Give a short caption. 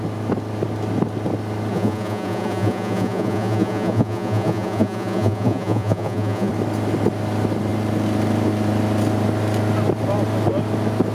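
Stingray 185LS sterndrive runabout's engine running steadily at towing speed. Water from the wake rushes beneath it, and wind hits the microphone.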